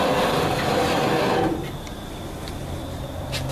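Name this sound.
drawer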